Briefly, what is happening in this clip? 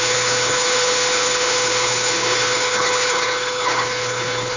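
Vacuum cleaner running with a steady whine, its hose nozzle worked over a doormat.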